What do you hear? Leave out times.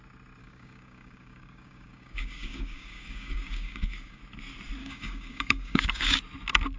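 Snowmobile engines idling steadily in deep snow.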